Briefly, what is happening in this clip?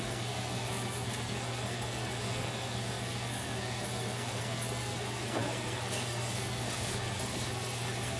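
Butter and minced garlic sizzling steadily in a stainless steel wok, over a steady low hum, with a faint click or two.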